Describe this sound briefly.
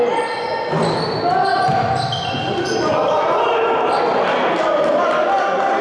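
A basketball being dribbled on a hardwood gym floor during a game, with players' voices calling out over it, the whole echoing in a large gymnasium.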